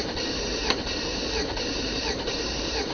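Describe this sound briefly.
Chevrolet Tahoe V8 being spun over on its starter motor with all spark plugs out and a compression gauge in one cylinder. The starter whirs steadily with a regular beat from the engine turning over. With no plugs in there is no load on the starter, so it is just free-spinning the motor while compression builds on the gauge.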